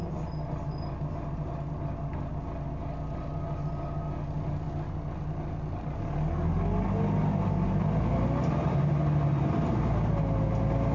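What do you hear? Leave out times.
Volvo B9TL double-decker bus running, heard from inside on the upper deck: the engine with its loud cooling fan, a hoover-like whine.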